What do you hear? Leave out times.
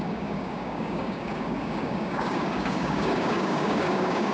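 London Underground Piccadilly line 1973 Tube Stock train running past at speed, its wheels rumbling on the rails.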